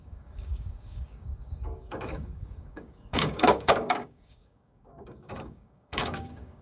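Metal clanks and rattles from handling the copper tubing and brass fittings of an AC condenser unit being scrapped. A cluster of sharp clanks comes about three to three and a half seconds in, and another near the end.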